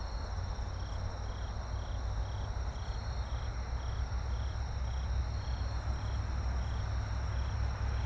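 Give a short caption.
Insects chirping.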